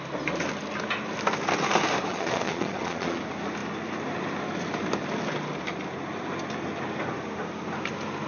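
Komatsu wheel loader's diesel engine running steadily as its bucket crushes a boat hull and garbage, with cracking and crunching that is heaviest about one and a half seconds in and scattered after.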